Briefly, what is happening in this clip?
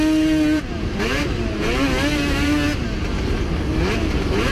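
Two-stroke race snowmobile engine, close to the rider, revving up and down again and again as the throttle is worked around the track, its pitch rising and falling.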